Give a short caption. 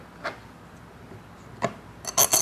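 Metal U-bolts and nuts being handled and fitted with a ball-and-socket mount onto a PVC pipe: scattered clicks and knocks.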